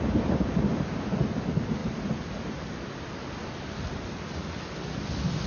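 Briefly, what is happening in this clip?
Steady heavy rain with thunder.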